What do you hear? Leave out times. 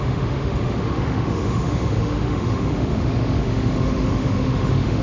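SCM Record 132 CNC machining centre running with its router spindle working a wooden workpiece.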